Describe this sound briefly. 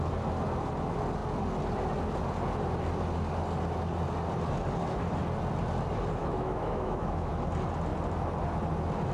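Tram running between stops, heard from inside the passenger cabin: a steady low rumble of wheels on rails and running gear.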